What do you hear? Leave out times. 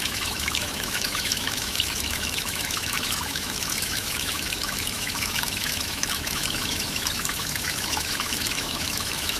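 Steady trickling of shallow running water, an even hiss with small ticks and splashes.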